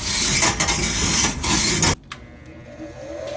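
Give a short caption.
A wire chimney brush scraping in strokes inside a propane refrigerator's burner box.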